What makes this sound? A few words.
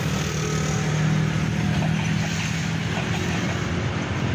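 train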